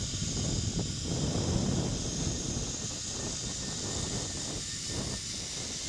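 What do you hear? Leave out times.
Zip-line trolley pulleys running along the steel cable, a steady high whirring whine that slowly rises in pitch, with wind buffeting the microphone.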